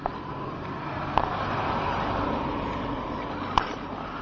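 Electric motor and gearbox of a Tamiya Scania R620 radio-controlled truck running steadily as it drives over a dirt track, with two sharp clicks, one about one and a half seconds in and one near the end.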